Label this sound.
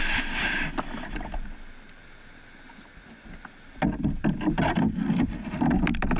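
kayak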